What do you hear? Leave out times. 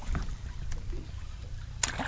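Water sloshing and splashing around a small boat as a hooked redfish is fought at the surface, over a steady low rumble, with scattered sharp clicks and several short bursts of splashing.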